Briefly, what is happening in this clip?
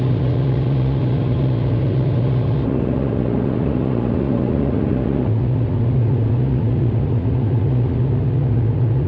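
Single-engine piston airplane's engine and propeller droning steadily, heard inside the cabin.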